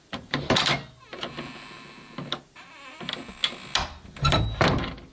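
Wooden interior door being worked by its knob: sharp clicks of the knob and latch, then a heavier thud about four and a half seconds in as the door is pushed against its frame.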